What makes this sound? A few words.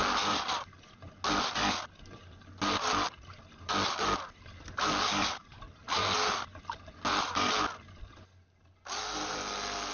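electric knife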